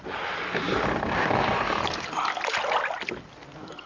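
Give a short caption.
Water splashing and sloshing against an inflatable boat's side as a large pike is lowered into the water and held there by hand for release.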